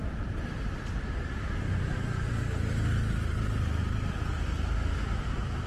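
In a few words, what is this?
traffic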